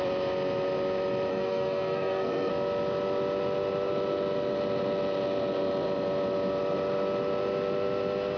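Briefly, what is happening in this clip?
Engine of a vehicle on the move, running with a steady hum.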